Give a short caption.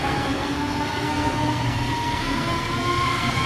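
S-Bahn electric multiple unit accelerating away, its traction motors giving a whine that rises steadily in pitch over the rumble of the wheels on the rails.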